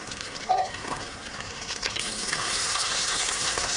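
Hot cooking oil sizzling and spitting in a kadai, growing steadily louder: the oil is hot enough for frying. A brief knock sounds about a second in.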